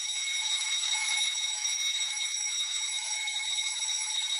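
Alarm bell ringing steadily, a rather faint, even ringing with no change in pitch.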